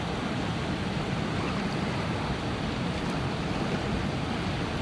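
River rapids rushing steadily, a continuous whitewater roar with no break.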